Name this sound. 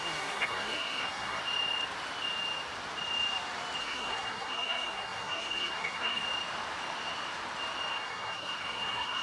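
crossing signal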